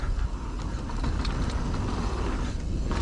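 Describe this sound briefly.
Enduro mountain bike ridden fast down a rough bike-park trail: constant clattering and rattling of the bike over roots and rocks, with many sharp knocks, over a steady low rumble of wind on the microphone.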